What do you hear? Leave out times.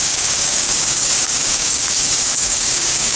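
Steady rain from a hurricane's outer feeder band falling on asphalt, grass and trees, an even hiss with a few sharp ticks of close drops here and there.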